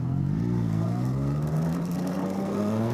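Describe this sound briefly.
Engine accelerating through the gears.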